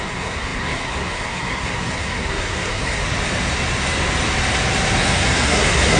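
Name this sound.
train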